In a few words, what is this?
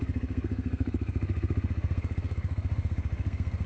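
motorcycle engine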